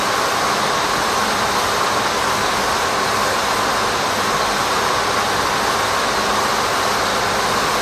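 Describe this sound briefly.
Steady industrial noise of a conventional power station near its furnace: a dense, unbroken rush with a constant low hum and a held mid-pitched tone running through it.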